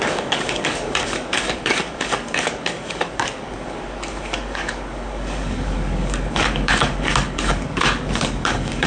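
A deck of paper tarot cards being shuffled and dealt onto a table: quick crisp flicks and snaps of the cards, in a busy run at the start and another from about two-thirds of the way in.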